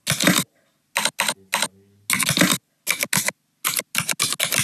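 Typing on a computer keyboard: quick runs of keystrokes in short bursts, broken by brief pauses.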